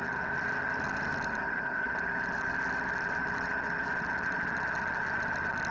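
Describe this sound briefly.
Motorcycle engine running at a steady cruising speed, heard from a camera mounted on the moving bike, with wind and road noise and a steady high-pitched whine.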